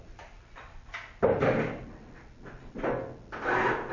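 Cordless drill driving the tanning bed's end-cap screws back in, running in short bursts, one about one and a half seconds in and another near the end.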